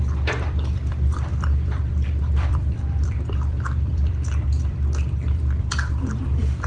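A person chewing and biting into sauce-covered fried chicken wings, with scattered short mouth clicks and smacks, over a steady low hum.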